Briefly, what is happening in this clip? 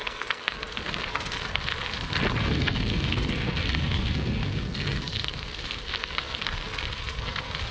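Bicycle tyres rolling over a gravel road, a steady dense crackle of small stones.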